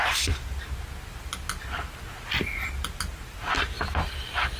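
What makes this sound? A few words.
computer mouse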